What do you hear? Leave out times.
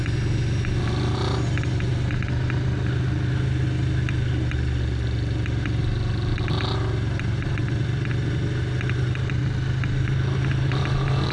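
Ducati Paso 750's 90-degree V-twin running at low speed under a rider and passenger, heard from the helmet, with frequent light clicks and clatter.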